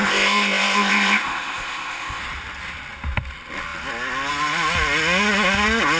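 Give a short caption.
Motocross dirt bike engine revving hard, its pitch climbing and dropping again and again as the throttle is worked and gears change, with a steady rush of wind on the microphone.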